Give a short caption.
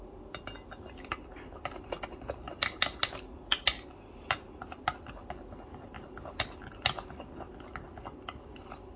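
A metal teaspoon stirring a thick paste in a glass cup, scraping and clinking irregularly against the glass, with a few louder clinks.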